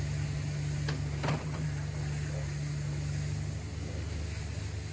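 Kubota U48 mini excavator's diesel engine running under hydraulic load as the boom and arm lift and curl the bucket, with two sharp knocks a little over a second in. The steady hum eases about two-thirds of the way through.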